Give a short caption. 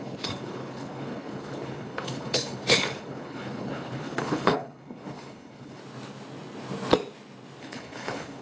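A metal spoon and fork clink and scrape against a ceramic plate of fried rice as someone eats. The clicks come in irregular clusters over a steady low hum.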